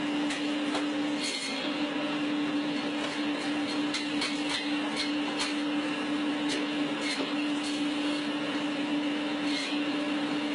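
Electric meat band saw running with a loud, steady hum, with irregular short clicks and knocks as pieces of meat are pushed through the blade.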